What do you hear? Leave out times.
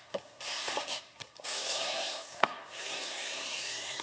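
Large sheet of vinyl wrap film being handled and slid over a car's body: bursts of rustling and rubbing, with a few sharp ticks.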